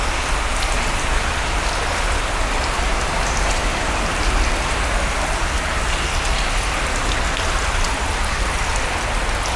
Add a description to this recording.
Walking into the underground river Senne, called Zenne in dutch. The Senne river is underground during 11,5 kilometers, crossing all Brussels city. There's 3 tunnels, from Anderlecht to Vilvoorde. Here it's the last tunnel, in the Vilvoorde city. It's very dirty everywhere, will I survive ?